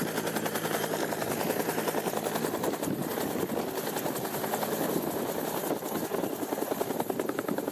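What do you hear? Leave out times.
Bell TAH-1F Cobra helicopter running on the ground, its two-blade rotor turning with a steady beat over a high turbine whine.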